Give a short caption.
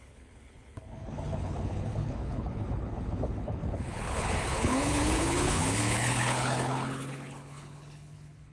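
Supercharged 5.0L V8 of a Ford F-150 accelerating hard several times, its engine pitch climbing in repeated sweeps over steady road noise.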